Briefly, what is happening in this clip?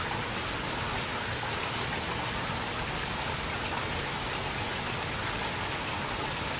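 Steady rain falling during a thunderstorm, a constant hiss with scattered sharp ticks of individual drops hitting nearby surfaces.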